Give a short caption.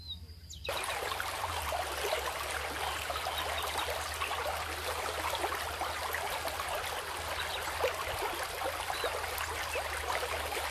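Outdoor ambience of small birds chirping in short calls and quick trills, over a low rumble and a faint steady high tone.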